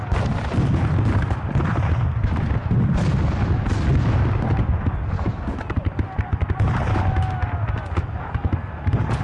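Recreated Civil War battle: dense, rapid rifle-musket fire crackling over a continuous low rumble of cannon booms.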